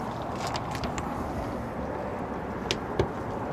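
Steady outdoor background noise with a few faint light clicks, two of them close together about three seconds in.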